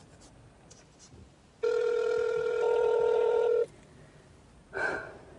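Ringback tone of an outgoing phone call heard over a phone's loudspeaker: one steady ring lasting about two seconds, starting about one and a half seconds in, the call not yet answered. A short, softer sound follows near the end.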